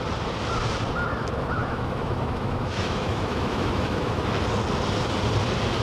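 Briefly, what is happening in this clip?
Honey bees buzzing around an open hive box as bee-covered frames are handled, over a steady outdoor rumble.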